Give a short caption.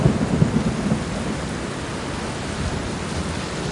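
Thunderstorm: steady heavy rain hissing, with several low rolls of thunder rising and fading.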